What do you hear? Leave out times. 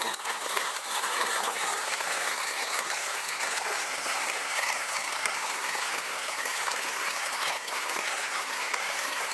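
Waterfall pouring down a rock face and splashing into its pool.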